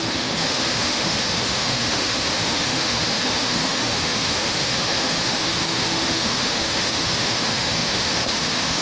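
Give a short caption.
Garden fountain's vertical water jets and rock-face waterfall splashing steadily into a pool: a constant, even rush of falling water.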